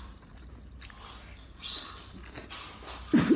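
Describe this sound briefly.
Close-miked biting and wet chewing of braised oyster meat pulled off a skewer.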